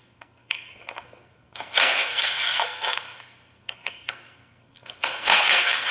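Cordless impact wrench with a modified 21 mm socket hammering loose the brass nuts on an electric motor's phase-lead terminals, in two short bursts about one and a half seconds in and again about five seconds in, with a few light clicks from the socket and nuts between them.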